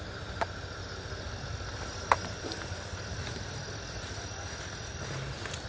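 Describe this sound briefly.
Night insects, crickets among them, chirring steadily in high thin tones over a low rumble. Two sharp clicks cut through.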